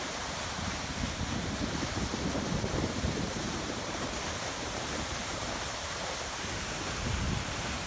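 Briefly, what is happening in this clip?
Waterfall on the Merced River rushing steadily over granite.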